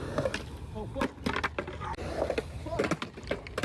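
Skateboard rolling on concrete, its wheels giving a steady rumble, with a string of sharp clacks from the board and trucks hitting the ground. A short shout of "oh" comes about a second in.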